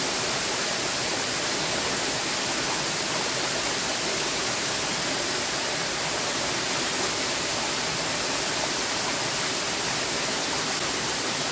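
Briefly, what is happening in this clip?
Steady rushing of stream water spilling over rocks, an even hiss with no separate events.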